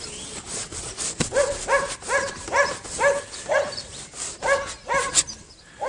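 A dog barking repeatedly, about two short barks a second, starting about a second in and pausing briefly midway.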